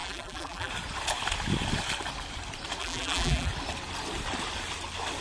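Pool water splashing and lapping as a child paddles on an inflatable float, with two low rumbles, likely wind on the microphone, about two and three and a half seconds in.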